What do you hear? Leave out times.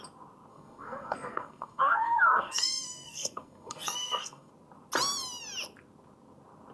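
A young kitten mewing over and over.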